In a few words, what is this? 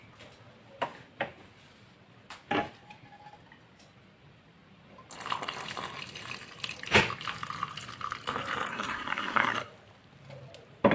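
spoon and mug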